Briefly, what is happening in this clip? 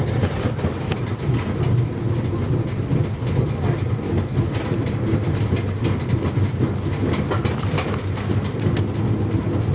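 Motorcycle truck's engine running steadily on the move, heard from the open cargo bed, with frequent knocks and rattles from the bed.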